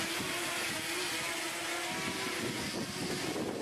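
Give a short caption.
Small RC tricopter's brushless motors and propellers buzzing in flight, the pitch wavering up and down as the throttle is worked.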